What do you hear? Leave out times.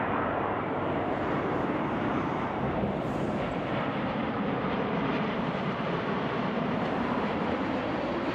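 Boeing 787-9 airliner on final approach, its twin turbofan engines giving a steady rushing jet noise that swells as the aircraft comes close and passes low overhead.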